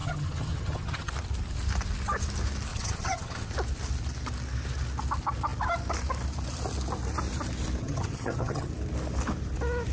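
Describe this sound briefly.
Backyard chickens clucking: short scattered clucks.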